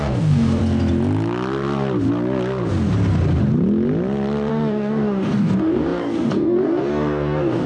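Rock bouncer's engine revving hard under load on a steep hill climb, its pitch surging up and dropping back about five times as the throttle is worked.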